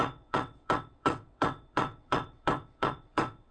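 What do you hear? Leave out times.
Hand hammer striking red-hot 6 mm mild steel on an anvil, forging it out.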